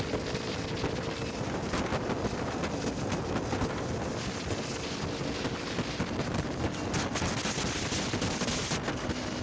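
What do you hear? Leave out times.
Wind buffeting the microphone on a moving motorcycle, over the steady drone of Harley-Davidson V-twin engines cruising at highway speed.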